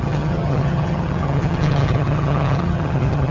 Ditchling Rd, Brighton, Vereinigtes Königreich - Brighton - Ditchling Road - Bus to City
Inside a Brighton City Bus driving into the city center
soundmap international:
social ambiences, topographic field recordings